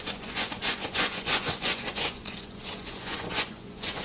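Stiff scrub brush stroked quickly back and forth over wet, fleece-like sofa cushion fabric, about three strokes a second.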